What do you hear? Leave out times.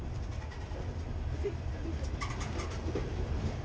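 Freight train of covered hopper cars rolling past close by.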